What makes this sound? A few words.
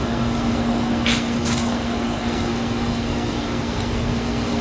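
machine hum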